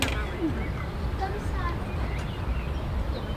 Soundscapes > Urban
Subject : Ambience of the newly built bridge connecting the Cathedral and Pratgraussal sitting near the middle facing east. Quite a few people due to it being recently opened (near the 28th of may) Along with a Triathlon event going on. Date YMD : 2025 06 09 (Monday) Location : Pratgraussal Albi 81000 Tarn Occitanie France. Outdoors Hardware : Tascam FR-AV2, Soundman OKM1 Binaural in ear microphones. Weather : Clear sky 24°c ish, little to no wind. Processing : Trimmed in Audacity. Probably a 40hz 12db per octave HPF applied. (Check metadata) Notes : That day, there was a triathlon going on.